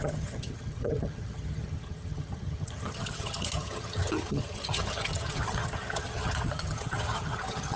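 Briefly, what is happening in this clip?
Hand-cranked metal meat grinder turning, mincing dried apricots: an irregular run of clicks and knocks from the crank and auger as the fruit is forced through the plate.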